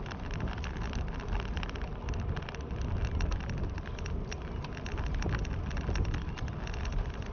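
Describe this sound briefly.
Steady rumbling ride noise with many small rattles and clicks throughout, from a vehicle moving over the spillway.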